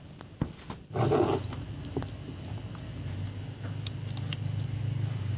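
Handling of a small circuit board by hand: scattered light clicks and taps, with a sharp click about half a second in and a short rustle just after it, over a low steady hum.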